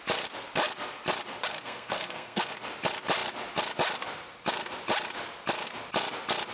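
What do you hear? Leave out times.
Hand ratchet clicking in a run of short strokes as the bolts on a truck's front drive axle flange are tightened.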